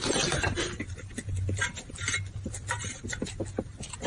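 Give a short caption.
Close-up eating sounds: noodles slurped and chewed, with chopsticks clicking and clinking irregularly against metal and glass bowls.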